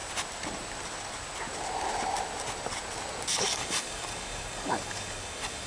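Dogs scuffling and playing on paving slabs: faint scattered clicks, one sharp knock about three seconds in, and a short falling note near the end.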